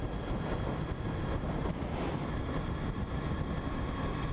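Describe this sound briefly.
Motorcycle riding at a steady cruising speed, heard through a bike-mounted action camera.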